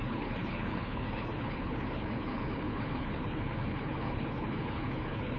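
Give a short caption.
Diesel engine of a KMB ADS-class tri-axle double-decker bus idling steadily while stationary, with a constant hum.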